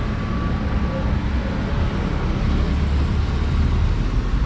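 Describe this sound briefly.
Town street ambience: a steady low rumble of passing traffic.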